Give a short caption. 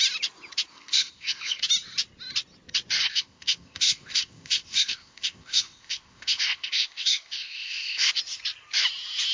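Snipe calling.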